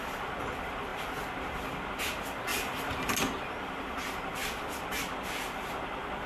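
A barber's hands working during a head and shoulder massage: a few short, soft taps over steady room noise, the sharpest and loudest about three and a half seconds in.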